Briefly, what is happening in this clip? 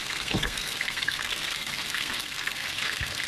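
Flour-coated salmon pieces shallow-frying in hot oil in a frying pan, a steady sizzle.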